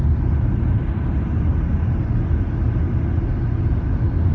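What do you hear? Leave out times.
A car driving along the road, heard from inside the cabin: a steady low rumble with no breaks.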